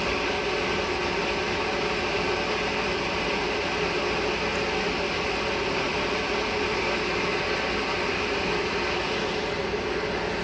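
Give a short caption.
Diesel locomotive engine idling, a steady unchanging drone with several constant tones.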